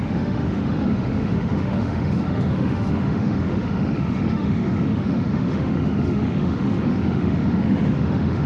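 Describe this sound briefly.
MBTA Green Line light-rail car running through a subway tunnel, heard from inside the car: a loud, steady low rumble of wheels on rail and traction motors.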